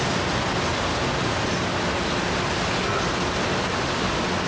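Steady wind noise on the microphone, an even rushing hiss with a faint low hum beneath it.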